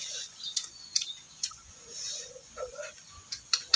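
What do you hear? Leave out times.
Brittle tamarind pod shells being cracked and peeled apart by hand: irregular sharp crackles and snaps, about a dozen, with soft rustling between.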